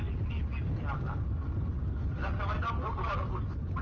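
A voice talking continuously over a loud, steady low rumble.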